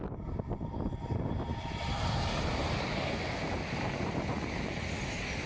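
High-speed train passing at speed: a rushing noise that builds from about one and a half seconds in and holds as the train goes by, with wind buffeting the microphone.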